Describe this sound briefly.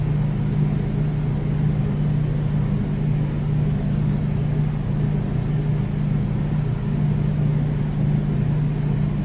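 Room tone of a large gymnasium held in silence: a steady low hum.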